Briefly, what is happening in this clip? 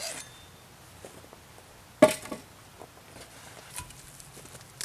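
A person handling wooden poles and moving about on a forest floor littered with sticks and bark.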